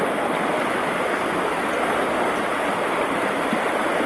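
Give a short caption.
Fast-flowing shallow river rushing and churning over rocks: a steady, even rushing sound.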